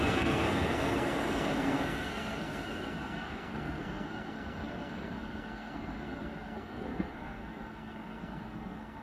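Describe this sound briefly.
Class 350 Desiro electric multiple unit moving away along the platform.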